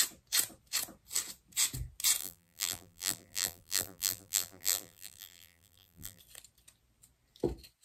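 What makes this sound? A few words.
file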